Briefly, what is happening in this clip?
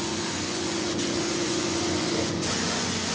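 Compressed-air gravity-feed spray gun hissing as it sprays paint onto a truck's sheet-metal panel, with several brief breaks.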